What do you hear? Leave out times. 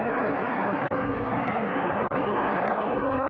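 Victorian Railways R class steam locomotive running with its train, a steady loud mix of exhaust and running noise.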